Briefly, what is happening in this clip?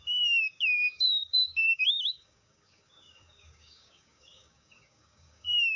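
Oriental magpie-robin (Copsychus saularis) singing: loud, clear whistled phrases of sweeping notes that rise and fall.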